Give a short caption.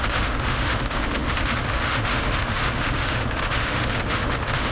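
Steady tyre and wind noise from a car cruising on a freeway, with wind rushing over the microphone.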